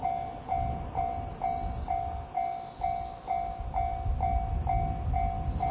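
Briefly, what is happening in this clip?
Japanese level-crossing warning bell ringing in a steady, rapid, evenly repeated ding, the signal that a train is approaching. Low rumbling swells and fades beneath it several times.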